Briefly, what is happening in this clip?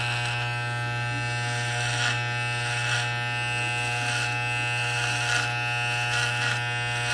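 Electric hair clippers buzzing steadily.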